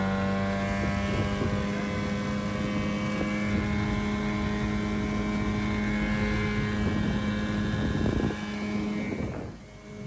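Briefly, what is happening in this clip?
Outboard motor driving a small aluminium jon boat. It runs steadily.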